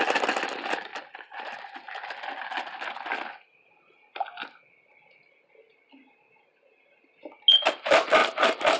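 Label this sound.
ice cubes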